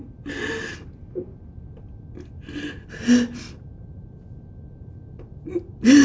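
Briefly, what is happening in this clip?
A woman's breathy, gasping vocal outbursts.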